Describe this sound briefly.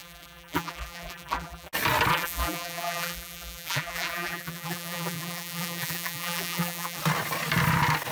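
Mutton pieces sizzling as they fry in a large metal cooking pot, stirred with a long-handled metal spatula that scrapes and knocks against the pot now and then.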